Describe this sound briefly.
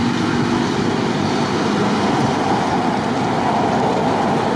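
Motor vehicle traffic noise.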